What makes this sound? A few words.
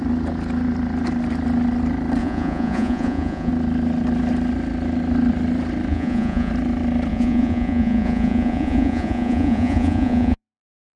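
outboard motor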